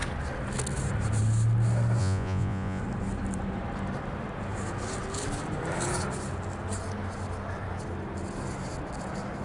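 Footsteps and clothing rustle on a concrete walkway, with a few scattered clicks, over a low steady hum that swells for a second or so near the start.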